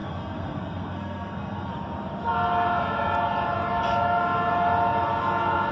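Diesel freight locomotive's air horn sounding a long blast, several notes at once, starting about two and a half seconds in. It is a crossing warning from the approaching train. A steady low rumble runs underneath.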